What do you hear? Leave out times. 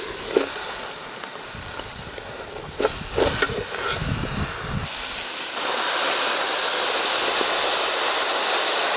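Steady hissing sizzle of a whole marinated chicken cooking in an aluminium pot over a fire, the liquid in the pot bubbling and spitting. It comes in several cut-together stretches.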